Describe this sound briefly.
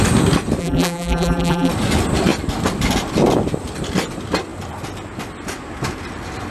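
A Škoda 15T low-floor tram passing close by, its wheels clattering and clicking over the rail joints and switches of a tram junction.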